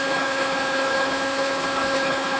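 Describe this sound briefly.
Small egg incubator's fan running with a steady hum.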